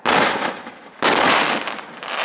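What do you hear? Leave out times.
Aerial firework shells bursting.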